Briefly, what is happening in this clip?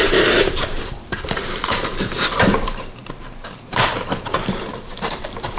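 A folding pocket knife's blade slicing through packing tape on a cardboard shipping box, with the cardboard scraped, flexed and torn as the box is opened, in irregular rasps and clicks.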